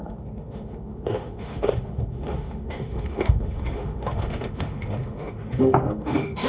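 Scattered light clinks and scrapes of eating from a ceramic bowl, a handful of short knocks spread over several seconds.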